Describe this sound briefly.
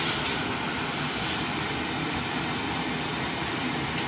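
Steady background hum and hiss.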